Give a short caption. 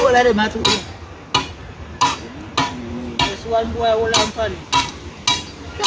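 Machete (cutlass) being sharpened by hand, the steel blade drawn over a file in a steady rhythm.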